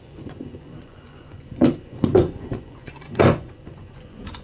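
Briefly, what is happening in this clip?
Irregular clicks, taps and metallic knocks from a heavy old steel padlock and copper wire being handled on a workbench while the wire is wrapped around the lock.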